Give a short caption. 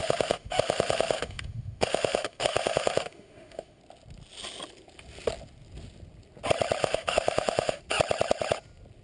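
Airsoft electric gun firing on full auto in short bursts, about a dozen of them, each a fast, even rattle of the gearbox cycling, with brief pauses between.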